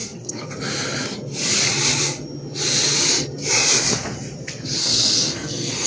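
A man breathing heavily close to the microphone, about six breaths roughly a second apart, out of breath.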